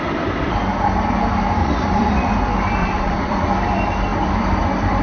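Steady low rumble of indoor background noise, with a faint steady hum that comes in about half a second in and drops out near the end.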